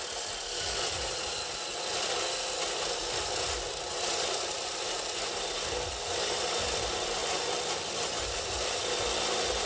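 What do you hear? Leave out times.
Abrasive-wheel chop saw grinding through 1¼-inch steel round bar: a loud, continuous harsh grinding over the motor's whine.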